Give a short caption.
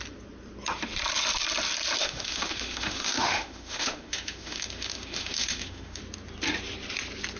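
Copper winding wire being pulled out of a steel electric-motor stator held in a bench vise with pliers: irregular metallic clinks, rattles and scraping.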